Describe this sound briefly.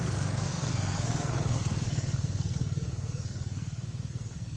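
Road traffic.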